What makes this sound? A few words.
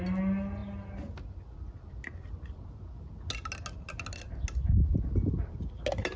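livestock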